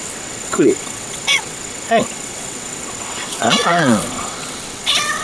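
Tortoiseshell cat meowing short "an" calls while rubbing against a person's legs and asking for attention: three brief calls, then two longer ones in the second half.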